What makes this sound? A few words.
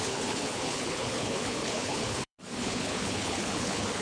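rain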